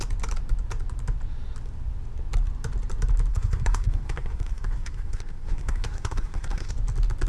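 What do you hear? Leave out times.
Irregular typing on a computer keyboard, with quick runs of key clicks and short pauses, over a steady low hum.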